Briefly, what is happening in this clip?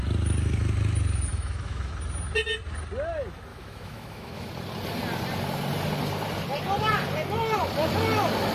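A heavy truck's engine labouring with a deep rumble as it climbs a steep hill.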